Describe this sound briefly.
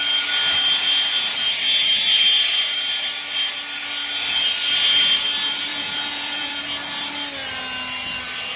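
Hart 40-volt brushless turbo fan leaf blower running steadily: a high fan whine over rushing air as it blows dry leaves.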